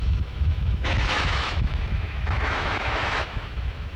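Two bursts of hissing gas venting from a fuelled Falcon 9 rocket on the pad, each about a second long, a little over a second apart. A low, steady rumble runs beneath them.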